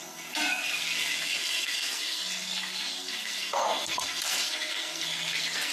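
Cooking oil poured into a hot, dry stainless-steel pot, hissing and sizzling steadily. A clink near the start and a few sharp knocks of crockery around four seconds in.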